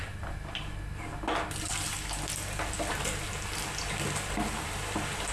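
Raw potato sticks going into hot oil in a kadhai to deep-fry: after a quiet start, a steady hissing sizzle sets in about one and a half seconds in and carries on, with scattered crackles and pops.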